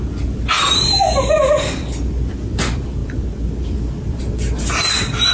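Dog making a brief whining sound with a wavering pitch about a second in, and a second, noisier vocal sound near the end, over a steady low hum.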